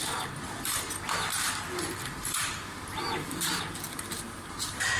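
Automatic soldering robot running a test cycle: a series of short hissing puffs and clicks at irregular intervals, with a sharp click about two and a half seconds in and a brief steady tone near the end.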